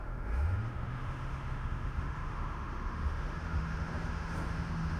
Soundscapes > Indoors
Hockey players at Pakuashipi arena
Recorded in Pakuahsipi, QC, Canada Winter 2020. With stereo recorder Sony PCM D50 <3.
ice, quebec, sport